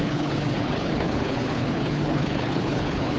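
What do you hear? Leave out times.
Tire recycling line machinery running: a loud, steady mechanical noise with a low hum underneath.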